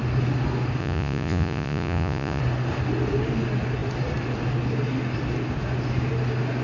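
Steady low hum over an even background noise, unchanging throughout.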